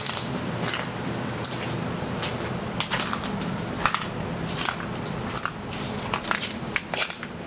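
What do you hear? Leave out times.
Footsteps crunching over shards of hail-broken greenhouse glass, each step giving a burst of crisp crunching and clinking.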